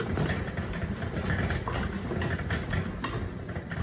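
GOPLUS elliptical cross trainer being pedalled: a steady whirr from its flywheel with faint, irregular clicks from the pedal linkage.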